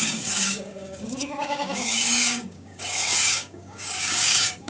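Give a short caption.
Goat being milked by hand into a metal pot.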